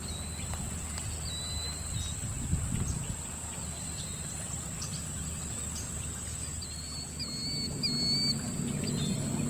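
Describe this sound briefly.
Riverbank ambience.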